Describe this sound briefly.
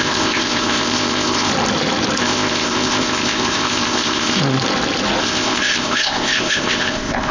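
A large pot of tomato masala boiling and sizzling over the fire.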